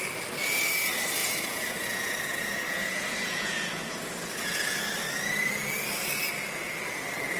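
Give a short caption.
Electric RC motorcycle's motor whining as it rides.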